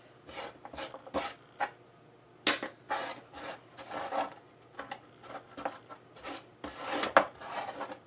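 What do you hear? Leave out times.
Irregular light clinks, taps and rustles of small pots and herb cuttings being handled during potting.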